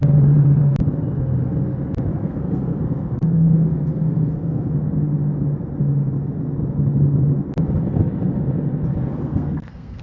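A car on the move: steady road and engine rumble with a low hum.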